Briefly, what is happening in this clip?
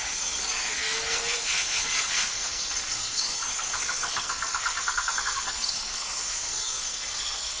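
Forest ambience: birds chirping.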